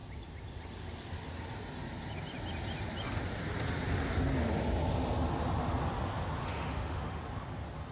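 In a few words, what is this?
bird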